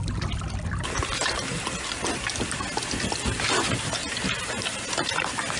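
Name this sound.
water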